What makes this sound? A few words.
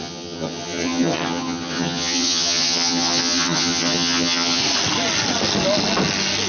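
shearing handpiece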